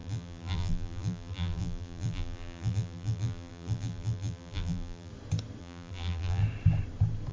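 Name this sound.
computer mouse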